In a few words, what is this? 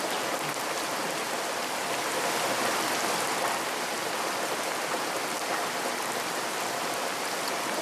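rain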